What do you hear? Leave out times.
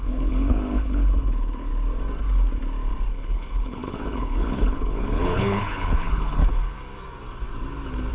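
2016 KTM EXC 250 two-stroke dirt bike engine revving up and down as it is ridden over a rough trail, the pitch rising and falling repeatedly with the throttle. Wind rumbles on the helmet camera's microphone.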